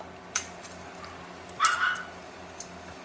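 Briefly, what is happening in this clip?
A dog barking repeatedly in short barks, often two in quick succession, with light clinks of metal tongs against a stainless steel pot.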